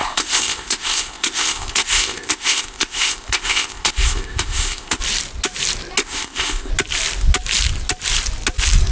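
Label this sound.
mortar and pestle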